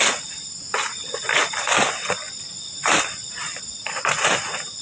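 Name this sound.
leaf rustling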